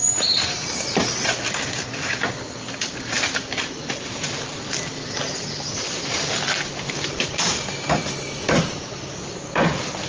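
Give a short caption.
A steady, high-pitched chorus of forest insects.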